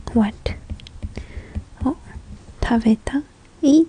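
A woman whispering a few short words close to the microphone, with light clicks of a stylus tapping on a tablet's glass screen between them.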